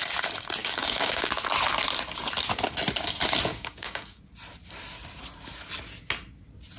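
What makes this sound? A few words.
booster pack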